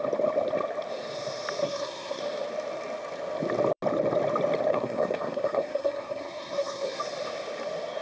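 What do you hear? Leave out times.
Scuba diver breathing through a regulator underwater: a hiss on each inhale.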